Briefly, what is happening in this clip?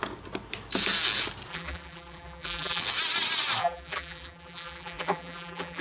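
Subaru's plastic air intake duct and ribbed rubber boot rubbing and creaking as a gloved hand works them into line, in three scraping bursts.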